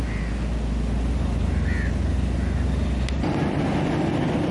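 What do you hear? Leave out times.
Steady motor or traffic rumble.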